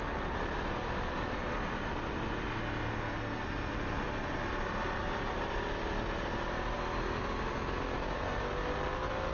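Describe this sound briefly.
Motorcycle engine running at road speed, mixed with heavy wind noise on the bike-mounted camera's microphone.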